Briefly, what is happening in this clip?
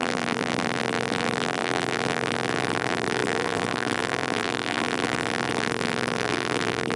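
Small garden tractor engine running steadily under load as it pulls a weight sled, its pitch wavering a little.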